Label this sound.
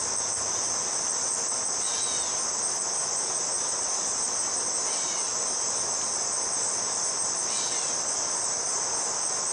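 insects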